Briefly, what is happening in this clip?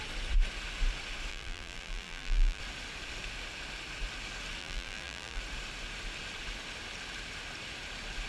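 Fast, shallow river rushing over rocks in a steady roar of water.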